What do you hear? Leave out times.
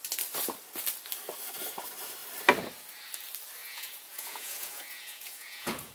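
A round alder pole knocking and scraping against the log timbers of a frame as it is lifted and set in place.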